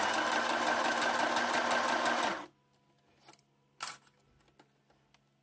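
Electric sewing machine stitching fabric bias binding onto clear plastic: a run of rapid, even needle strokes for about three seconds that stops abruptly. A single sharp click follows about a second later.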